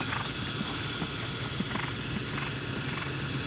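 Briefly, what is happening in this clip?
A horse's hoofbeats as it canters across grass turf, over a steady outdoor background.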